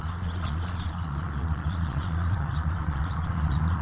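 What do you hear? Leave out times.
Pondside outdoor ambience.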